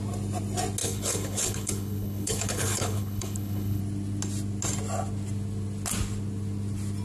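A frying pan and utensil knocking and clinking: a quick run of sharp clatters in the first half, then two single clicks later, over a steady low hum.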